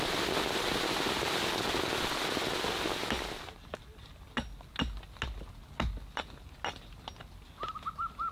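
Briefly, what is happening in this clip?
Heavy rain falling in a steady hiss that shifts in tone abruptly several times.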